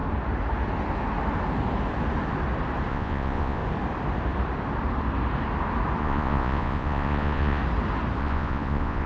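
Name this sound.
traffic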